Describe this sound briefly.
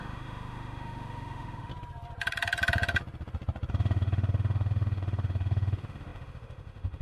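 Polaris Ranger UTV engine running under load as it drags a spiked box blade through soil and sticks, the engine note swelling and easing.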